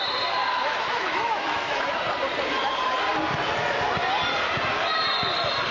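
Many voices chattering in a gymnasium during a basketball game. From about halfway through, a basketball is heard bouncing on the hardwood court, with sneakers squeaking briefly near the start and again near the end.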